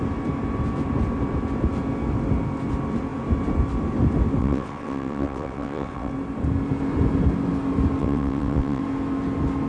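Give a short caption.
A speedboat's outboard motors, a bank of three Honda outboards, running at speed.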